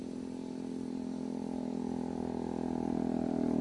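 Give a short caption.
Motorcycle engines passing on the road.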